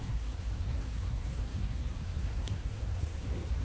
Soundscapes > Nature
20250906 00h00 Gergueil Garden ambience DJI single
Subject : Ambience recording from a garden in Gergueil. Recorded from under a wheel barrow. Date YMD : 2025 September 06 at 00h00 Location : Gergueil 21410 Bourgogne-Franche-Comte Côte-d'Or France Hardware : Dji Mic 3 internal recording. Weather : Processing : Trimmed and normalised in Audacity.